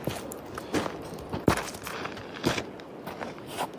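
Footsteps crunching on gravelly, stony ground, about one step a second.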